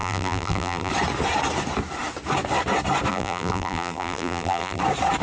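Soft cloth rag rubbed briskly back and forth over dyed, tooled leather, buffing the finish to a shine: rapid, rhythmic rubbing strokes that stop suddenly at the end.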